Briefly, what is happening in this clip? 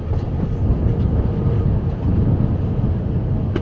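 Train running on rails, heard from on board: a steady rumble with scattered clicks and knocks from the wheels and carriage.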